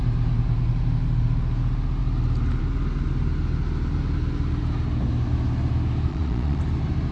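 Heavy diesel tipper truck's engine running steadily at low revs, an even low drone.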